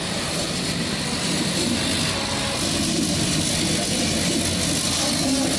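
Large-format CO2 laser cutting machine running: steady fan and extraction noise, with the wavering whine of the gantry motors as the laser head moves over the fabric, growing louder from about one and a half seconds in.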